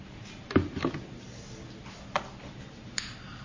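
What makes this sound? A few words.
plastic bag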